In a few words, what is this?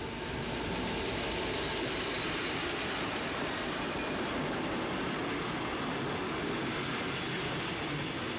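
diesel train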